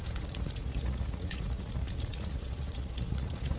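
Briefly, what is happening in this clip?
Logs burning in a wood fireplace: a steady low rumble of flames with scattered crackles and pops.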